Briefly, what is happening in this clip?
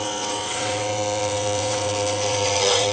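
Small cordless pet paw trimmer running with a steady, even-pitched buzz while it clips the long hair around a dog's paw.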